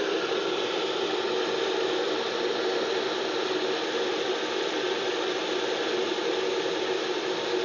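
NutriBullet blender motor running steadily, its cup twisted and locked down, blending a thick fruit smoothie.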